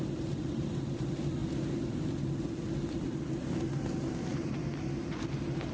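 Steady low drone of a passenger airplane in flight, heard from inside the cabin: engine and airflow noise with a constant low hum.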